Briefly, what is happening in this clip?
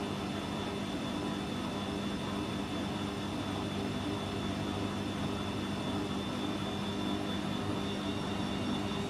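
Bosch Maxx 5 washing machine accelerating into a spin.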